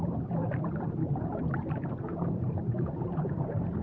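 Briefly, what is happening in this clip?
Steady underwater ambience: a continuous low rumble with many small bubbling and gurgling sounds scattered through it.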